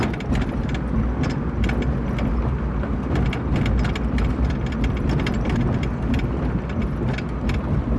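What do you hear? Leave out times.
A vehicle driving slowly, heard from inside the cab: a steady low engine and road rumble with frequent small clicks and rattles.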